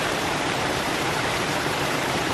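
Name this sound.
stream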